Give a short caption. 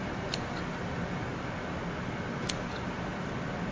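Small dissecting scissors snipping through a narrow-clawed crayfish's tail cuticle.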